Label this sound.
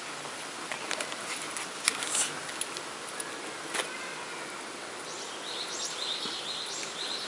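outdoor ambience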